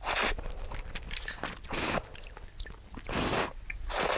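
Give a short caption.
A person slurping instant ramen noodles and chewing, close to the microphone.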